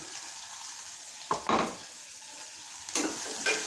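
Steady sizzling hiss of chicken and tomato cooking in a pressure cooker pan, with a sharp metal clink about halfway through, then a spoon clinking and scraping against the pot as stirring begins near the end.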